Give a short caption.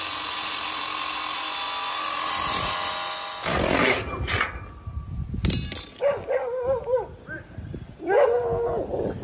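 Scattered knocks and clanks.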